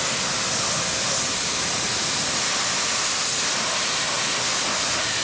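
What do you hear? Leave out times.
A RYOBI 2300 PSI electric pressure washer's high-pressure water jet spraying steadily onto a muddy dirt bike's frame and engine, an unbroken rush of spray.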